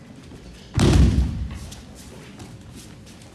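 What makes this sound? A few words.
judo throw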